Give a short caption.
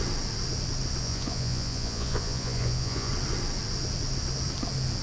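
Steady insect chorus, a high even buzz, over a low steady hum, with a few faint small clicks.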